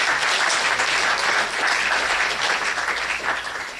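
An audience applauding, a dense, even clapping that dies away toward the end.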